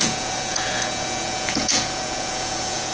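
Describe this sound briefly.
Machined steel lathe-chuck parts being handled on a workbench: irregular metal clinks and knocks as they are turned and set down.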